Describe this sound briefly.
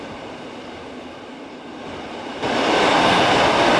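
Rhaetian Railway narrow-gauge train rolling through a tunnel, heard from aboard: wheels on the rails making a loud, steady rumble.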